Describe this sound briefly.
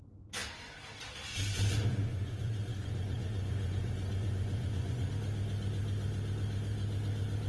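Cold start of a 1955 Chevrolet 210's engine: a few light clicks.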